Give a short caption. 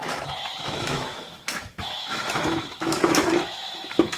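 Motorized Thomas the Tank Engine toy running, its small motor and plastic gears whirring and rattling with a steady high whine.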